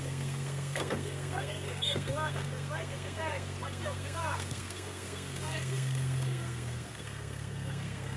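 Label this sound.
shouting players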